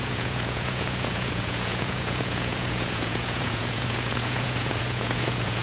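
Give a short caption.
Steady hiss and a low mains hum from an old film soundtrack's noise floor, with no machine or impact sounds.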